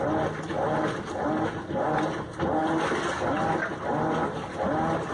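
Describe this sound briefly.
Whirlpool Xpert System Smart Load top-load washing machine agitating a load in water: the agitator turns back and forth and churns the clothes, making an even rhythm of sloshing, swishing strokes.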